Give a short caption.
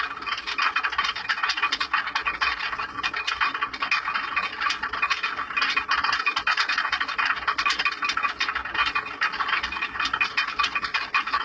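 Water-powered stone flour mill running: a continuous, fast, even rattle from the grain hopper's wooden feeder knocking against the turning upper millstone as it shakes grain down.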